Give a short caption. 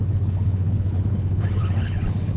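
Spinning reel being cranked steadily on a retrieve, a constant low gear whir.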